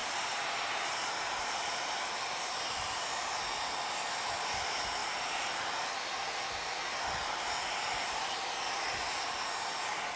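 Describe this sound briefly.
Handheld blow dryer running steadily on high, blowing over freshly painted glass to dry the paint.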